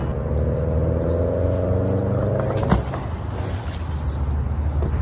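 A motor engine running steadily, rising slightly in pitch over the first three seconds, with a sharp click about three seconds in; the engine sound stops abruptly at the very end.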